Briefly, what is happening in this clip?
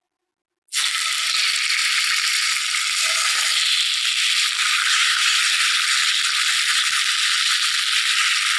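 Steady rain falling.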